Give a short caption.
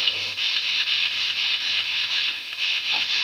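Spirit box sweeping through radio static: a steady hiss chopped by a fast, even flutter, over a low electrical hum.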